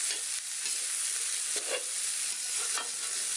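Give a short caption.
Diced potatoes and cut yardlong beans (barbati) sizzling in hot oil in a metal kadhai.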